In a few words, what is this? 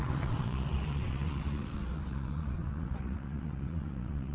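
car traffic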